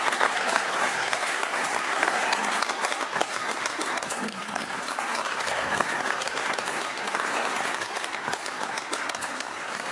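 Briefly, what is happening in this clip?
A concert audience applauding.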